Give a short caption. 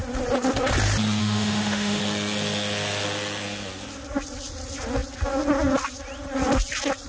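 Many Africanized honeybees (killer bees) buzzing loudly close to the microphone, with bees sweeping in and out: a defensive colony disturbed by holes drilled into its cavity. A cordless drill runs in short spells among the buzzing.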